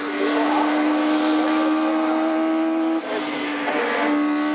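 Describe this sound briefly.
Race car engines on a hill climb, one car after another, each pulling hard with the pitch climbing through a gear and dropping sharply at each upshift or lift for a bend. The loudest stretch is a high, steady engine note past the two-thirds mark.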